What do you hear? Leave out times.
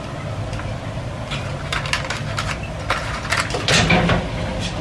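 Plastic bag rustling.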